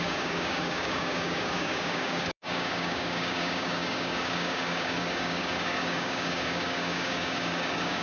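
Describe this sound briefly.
DAF combi jetting and vacuum tanker running its engine and pumps, a loud steady drone with a constant hum, while water from the jetting hose sprays into the grease trap.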